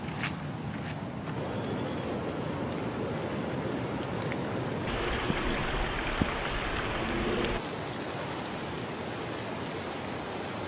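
Steady rain falling on wet leaf litter, with a few single drips into a puddle. From about four and a half seconds in to nearly eight, a louder rush of a swollen, flooded creek cuts in and stops suddenly.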